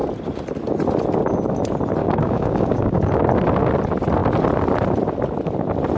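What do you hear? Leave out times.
Hooves of a grey Arabian colt under a rider, a steady run of clip-clopping hoofbeats on hard sandy ground.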